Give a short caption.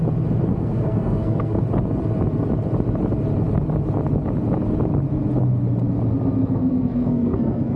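Yamaha XMAX scooter's engine running at road speed.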